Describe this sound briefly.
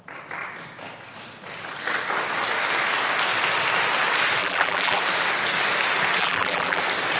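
Audience applauding in a concert hall.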